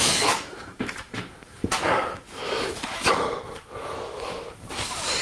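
A man breathing hard through a set of incline dumbbell presses, with several forceful breaths about a second or so apart. A few light clicks are heard between the breaths.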